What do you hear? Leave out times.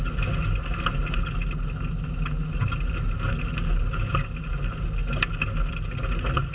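Off-road vehicle crawling slowly over a rocky trail: a steady low engine drone, with many short clicks and crunches of the tyres on loose stones.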